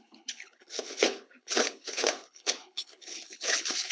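Clear plastic wrap and packing paper being torn and crinkled off a metal part, in a run of irregular rustling tears.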